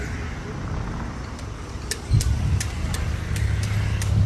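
Low, steady rumble of a motor vehicle's engine, growing louder about two seconds in, with scattered sharp clicks over it.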